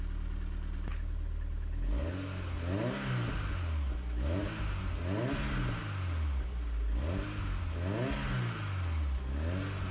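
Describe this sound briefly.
MG TF's four-cylinder Rover K-series engine, just started, settles to idle through its new stainless steel exhaust back box.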